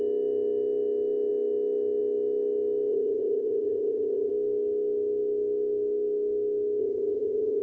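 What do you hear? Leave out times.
Steady meditation drone of sustained pure tones layered around 417 Hz, the Solfeggio frequency.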